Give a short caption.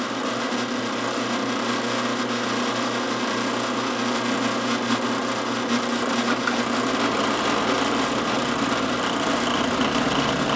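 Drill press running, its twist bit boring a hole through a metal hitch-receiver bar clamped in a vise, a steady motor-and-cutting sound.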